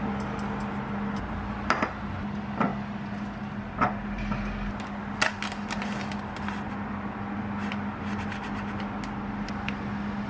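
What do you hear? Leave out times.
Cherry tomatoes handled in a stainless-steel colander and a glass bowl.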